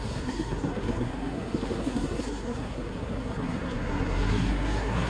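Dennis Dart MPD bus's rear-mounted diesel engine being worked hard, heard from inside the saloon along with rattling from the bodywork. About four seconds in the engine note turns deeper and steadier and grows louder.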